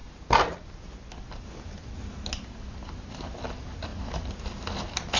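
Small plastic clicks and handling noise as an RC car wheel is pushed onto its hex hub and the wheel nut is fiddled onto the axle, with one sharper click about half a second in and a cluster of small clicks near the end.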